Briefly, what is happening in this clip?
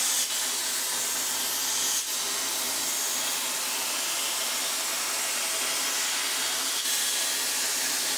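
CNC plasma table cutting 16-gauge steel plate.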